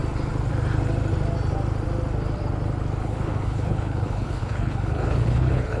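Small Honda Rebel motorcycle engine running steadily under way, with wind rush over the microphone; near the end its note wavers up and down.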